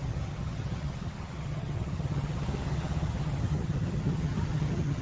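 Small waves breaking and washing in over shallow water at the shoreline, a continuous rushing hiss. A heavy, fluttering low rumble sits under it, typical of wind buffeting a phone microphone.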